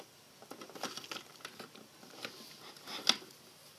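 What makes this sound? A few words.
plastic toy figurine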